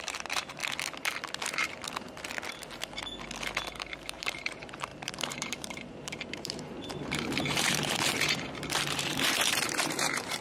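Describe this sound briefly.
A small clear plastic bag crinkles and crackles irregularly as it is handled and opened.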